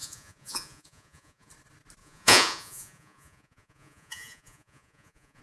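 Kitchen knife chopping down through cooked game hen onto a plastic cutting board: a sharp knock about half a second in and a much louder chop about two and a half seconds in. A brief ringing clink follows near the end.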